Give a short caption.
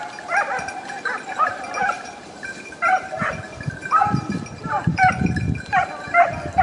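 A pack of hunting hounds baying and yelping in quick overlapping calls, giving tongue on wild boar that have been pushed from cover.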